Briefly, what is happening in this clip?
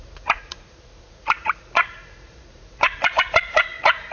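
A hunter's turkey call being worked: a few single sharp notes.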